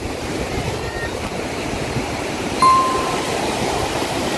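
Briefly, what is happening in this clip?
Surf breaking and washing up a sandy beach, a steady rushing of water.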